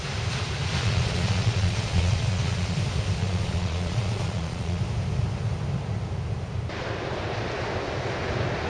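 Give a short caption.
Wind and ocean surf as a steady rush of noise.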